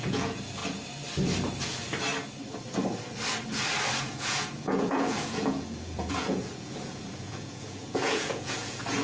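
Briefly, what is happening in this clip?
Irregular knocks, clatters and scraping of household objects being handled.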